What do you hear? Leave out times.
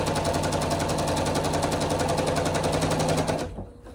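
Electric domestic sewing machine stitching bias-tape binding onto a cloth face mask: a couple of small clicks.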